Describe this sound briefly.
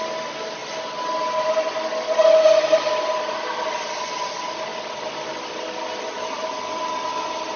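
Powered-up CNC turning and milling centre humming steadily.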